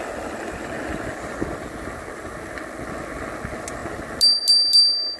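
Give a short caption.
Steady road and wind noise from a fat-tire electric bike rolling along asphalt.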